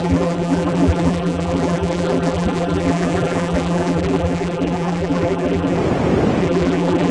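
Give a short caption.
Pacific Ocean surf washing onto the beach: a steady, even rush of breaking waves.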